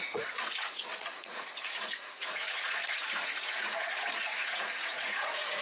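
Liquid splashing and trickling as jaand, fermented millet beer, is strained.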